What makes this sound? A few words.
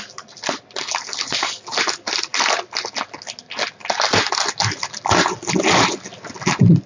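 card pack wrapper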